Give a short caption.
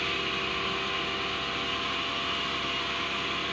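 Sawmill band saw running steadily and sawing through rubberwood, a continuous loud, high-pitched sawing noise.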